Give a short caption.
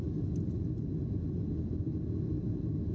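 Steady, loud low drone of engine and airflow noise heard inside an airliner cabin as the plane climbs after takeoff.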